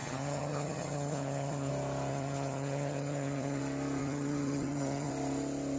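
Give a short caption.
An ARO off-roader's engine revs up and down again and again while it churns through a deep mud hole.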